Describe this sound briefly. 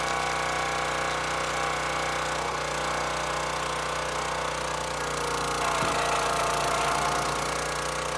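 Hydraulic log splitter's engine running steadily.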